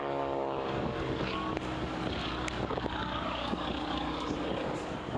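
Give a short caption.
Aerobatic propeller plane's engine and propeller drone overhead.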